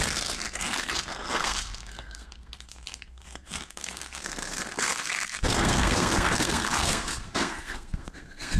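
Paper takeaway bag and packaging crinkling and rustling as they are rummaged through, in two loud spells, then a single dull thump near the end.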